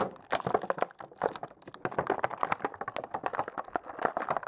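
Thin clear plastic bag crinkling and crackling as hands handle and open it, a dense run of irregular crackles throughout.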